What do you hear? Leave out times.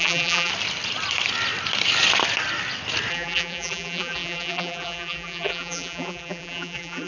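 Hands splashing and sloshing water in the bottom of a wooden boat.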